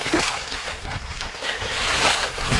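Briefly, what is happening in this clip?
Water splashing and sloshing around a small boat in shallow water, with irregular knocks and scrapes.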